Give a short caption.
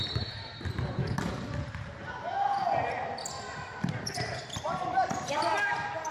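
A basketball bouncing on a hardwood court in a large gym, amid players' shouts, with a few short high-pitched squeaks.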